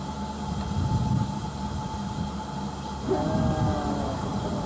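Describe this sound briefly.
Narrow-gauge steam locomotive standing with steam hissing loudly.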